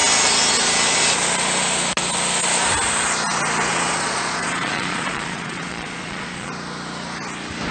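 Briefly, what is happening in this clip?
Wood-Mizer LT15 Go portable bandsaw mill sawing through a hemlock log, the engine running steadily under load under the hiss of the blade cutting wood.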